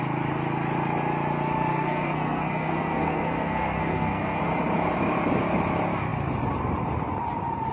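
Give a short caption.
Engine of a moving road vehicle running as it drives along.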